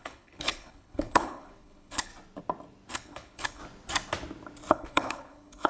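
Knife chopping fresh rhubarb stalks into 1-inch slices, a sharp cutting tap roughly twice a second.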